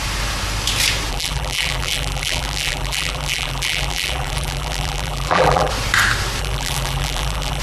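Hand pepper mill being twisted, grinding in about a dozen short rasping strokes, roughly three a second. Then two sharper clacks about a second apart.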